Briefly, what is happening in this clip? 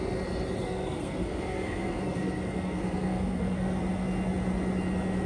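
Machinery of an HDPE geomembrane production line running.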